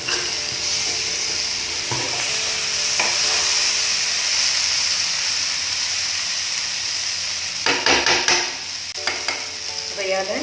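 Okra masala sizzling in a metal kadai while a spatula stirs it, with a few short scrapes against the pan and a louder flurry of scraping about eight seconds in.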